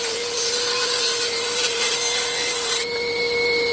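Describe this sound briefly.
Table saw running with a steady whine, ripping an ash board into thin strips.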